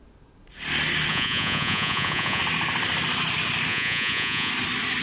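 Steady street noise of traffic in heavy rain: vehicle engines running under an even hiss. It starts suddenly about half a second in, after a brief near-silence.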